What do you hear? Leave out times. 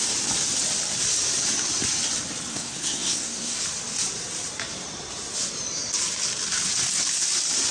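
Footsteps and bodies pushing through forest undergrowth: dry leaf litter crunching and leaves and stems rustling in uneven surges, with scattered sharp twig snaps.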